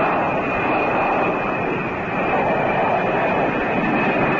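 B-52 bomber's jet engines running as it flies low overhead: a steady, dense rush of jet noise with a high whine held on one pitch.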